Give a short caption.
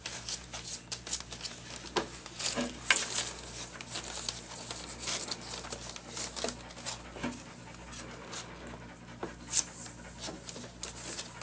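Two-week-old puppies moving about on a plywood floor and newspaper: a busy run of small scratches, scrapes and paper rustles from their paws, with the occasional small puppy noise.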